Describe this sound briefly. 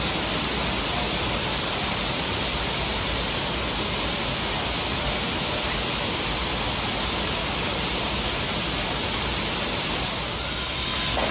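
Wool-mill yarn machinery running: spinning and winding machines giving a steady, dense mechanical din.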